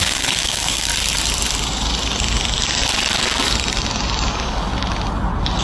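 Cheap RC ornithopter bird's small motor and flapping plastic wings making a fast rattling buzz, loudest at the start and fading as it climbs away, with a brief swell about three seconds in.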